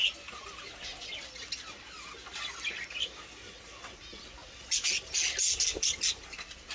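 Budgerigars chirping and chattering, with a burst of rapid wing flapping about five seconds in.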